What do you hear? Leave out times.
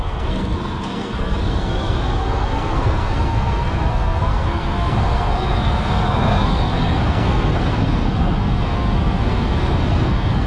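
Wind rushing over the microphone and tyre noise from an electric motorcycle riding at speed on a paved road. A faint, steady whine from the electric motor sits under the noise.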